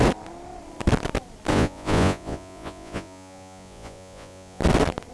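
FPV quadcopter's motors whining, the pitch drifting up and down with throttle, heard through the analog video link's audio. Several short, loud bursts of radio static break in as the signal drops out.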